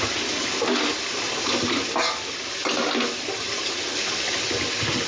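Kitchen sink tap running water into the sink, testing the drain after a grease clog was cleared. A few sharper, louder sounds come between about a half and three seconds in.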